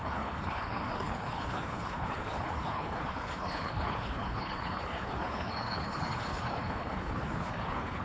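Steady hum of distant road traffic, with faint short high bird chirps over it.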